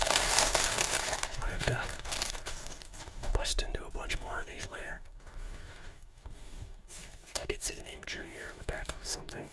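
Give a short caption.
1989 Donruss cardboard baseball cards being slid and flicked one by one through the hands: soft papery rustling, scrapes and small clicks.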